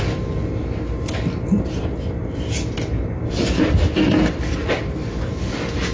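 Hands handling booster packs and the cardboard display box: scattered light clicks, then rustling with two louder knocks about four seconds in as a pack is pulled from the box.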